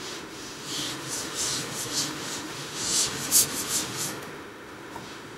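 A whiteboard eraser wiped across a whiteboard in repeated short back-and-forth strokes, a faint scrubbing hiss that stops a little before the end.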